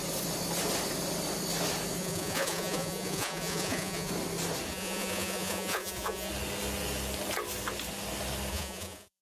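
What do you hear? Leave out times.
Automatic front-and-back self-adhesive labelling machine running: a steady motor and conveyor hum with irregular sharp clacks and knocks as bottles pass through.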